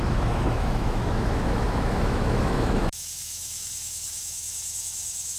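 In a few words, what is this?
insect chorus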